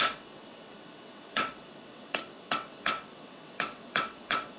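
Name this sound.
hammer and anvil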